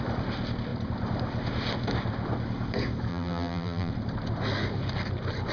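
Wind buffeting the microphone over open water, with a low steady hum underneath and a few short knocks, the sharpest about halfway through.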